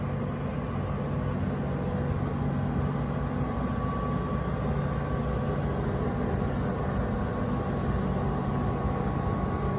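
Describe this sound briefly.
Heavy diesel engines of a NICHIJO HTR265 rotary snowplow and a dump truck running together, a steady drone that slowly grows louder as the rotary starts loading snow.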